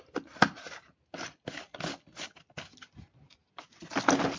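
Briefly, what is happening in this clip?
Chopped beetroot and water sloshing in a lidded plastic jar shaken by hand, first in irregular splashes and knocks.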